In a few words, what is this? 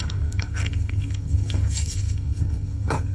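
plastic bag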